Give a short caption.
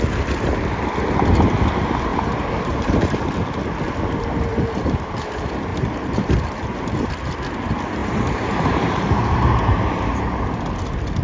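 Scooter riding along a road: a steady high whine over rumbling road noise and wind.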